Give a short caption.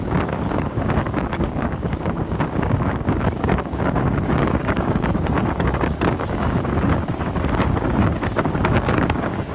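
Steady rushing wind buffeting the microphone from a moving train's window, with the train's running noise underneath.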